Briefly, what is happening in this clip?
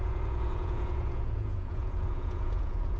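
Volvo semi-truck's diesel engine running steadily, heard from inside the cab, with most of the sound sitting low and a few steady tones above it.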